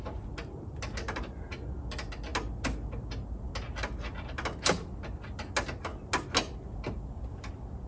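Irregular sharp clicks and clacks of tools and parts being worked under a car's hood while removing the old battery, over a steady low rumble.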